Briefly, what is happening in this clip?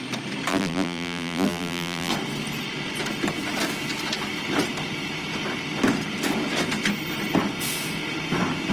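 Rear-loader garbage truck running with a steady engine drone and a high hydraulic whine while the packer works.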